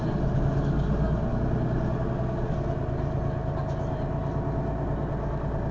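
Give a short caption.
Mercedes-Benz Citaro city bus's diesel engine idling steadily while the bus stands still.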